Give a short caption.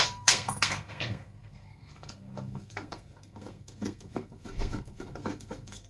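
Irregular metallic clicks, clinks and scrapes from a screwdriver and small metal parts as a heat press's metal control box is taken apart. The sounds come in short clusters with quiet gaps between them.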